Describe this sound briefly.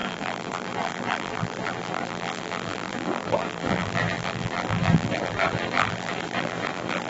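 German Shepherd panting faintly while walking at heel, with scattered soft clicks and rustles.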